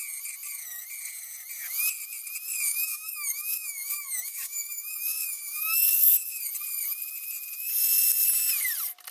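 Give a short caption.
Dremel rotary tool with a cutoff wheel running at high speed, cutting through glue and plastic; its high whine wavers in pitch as the wheel bites.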